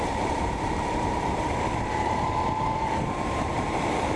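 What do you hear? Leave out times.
Sodi kart's engine running hard on track.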